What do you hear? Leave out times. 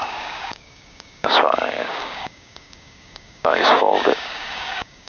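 Light-aircraft headset intercom during touchdown: short bursts of muffled voice and breath that cut in and out sharply, as the intercom's voice-activated squelch opens and closes, with dead silence between them. A faint, thin, high tone runs underneath and drifts slightly lower in pitch.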